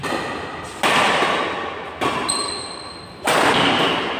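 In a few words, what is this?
badminton racket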